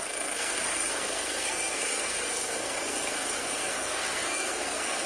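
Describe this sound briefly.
Helicopter sound: a dense, steady noise with a thin high whine.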